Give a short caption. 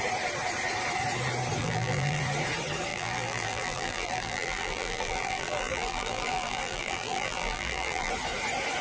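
Horizontal band sawmill blade running through a large log, a steady mechanical hiss and whine with no break.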